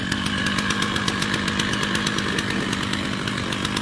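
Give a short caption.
Two-stroke chainsaw running at the trunk of a dying oak.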